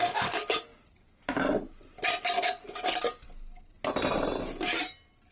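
Metal camp-stove parts clattering and clinking as they are pulled out of the stove's cooking canister and set down on a table, in four short bursts with a brief metallic ring.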